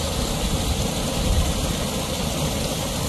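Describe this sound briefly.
Steady rush of water in a small creek, churning where it pours into the pool.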